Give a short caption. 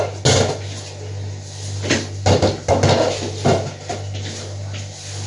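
Small rubber basketball repeatedly shot at a wall-mounted mini hoop.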